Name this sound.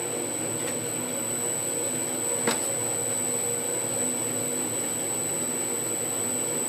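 lathe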